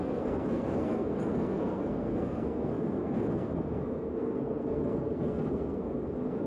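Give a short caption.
Metro train running, heard from inside the carriage: a steady loud rumble of wheels and motors.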